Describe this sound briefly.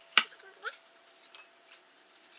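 Metal serving tongs clinking against a glass bowl and ceramic plates while noodles are served.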